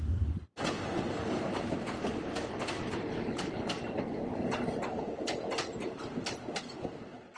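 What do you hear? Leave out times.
Passenger train rolling past close by, with a low rumble and the clickety-clack of its wheels over the rail joints.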